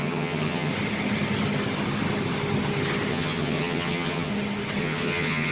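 A small engine of construction machinery runs steadily with a low, even hum, at a concrete pour. Its hum fades about five and a half seconds in. A few sharp knocks come about three, four and five seconds in.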